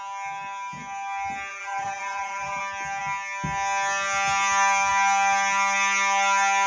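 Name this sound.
fire alarm horn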